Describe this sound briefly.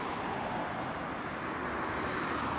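Road traffic: a steady hum of traffic.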